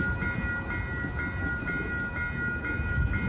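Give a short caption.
A train's passenger cars rolling past close by, their wheels making a continuous low rumble on the rails that swells and eases.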